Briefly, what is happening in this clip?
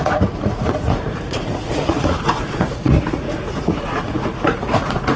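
Cardboard and paperboard boxes being handled by hand: a printed box lifted out of a cardboard carton and turned over, with scattered light knocks and scrapes and soft rubbing between.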